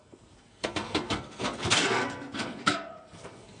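Sheet-metal top panels of an electric cooker being lifted off and handled: a run of metallic clatters and knocks with brief ringing, busiest from about one to two and a half seconds in, with another clank near three seconds.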